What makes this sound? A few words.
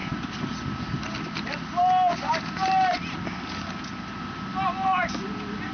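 shouting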